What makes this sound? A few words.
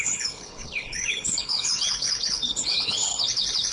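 songbird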